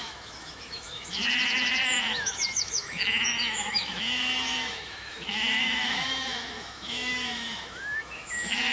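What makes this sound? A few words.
sheep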